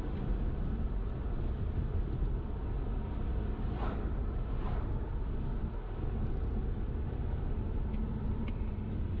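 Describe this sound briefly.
Motor vehicles in slow road traffic.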